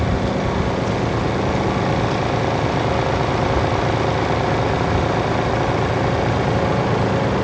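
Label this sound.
truck engine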